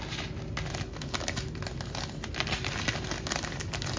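Strip of sealed clear plastic packets of diamond painting drills crinkling as it is handled, a dense run of irregular crackles.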